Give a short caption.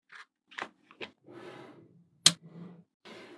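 Small magnet balls clicking and snapping together as strips of them are joined into slabs, a run of sharp clicks.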